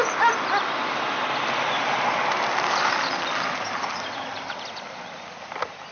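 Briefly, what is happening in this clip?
Small saloon car's engine and tyres as it drives up and pulls to a stop.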